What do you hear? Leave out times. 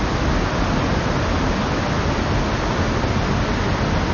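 Mountain creek rushing steadily over boulders and small cascades, an even, unbroken wash of water.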